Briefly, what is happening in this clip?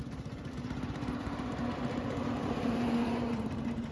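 Road traffic.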